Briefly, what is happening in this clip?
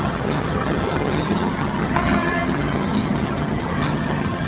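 Steady outdoor city ambience.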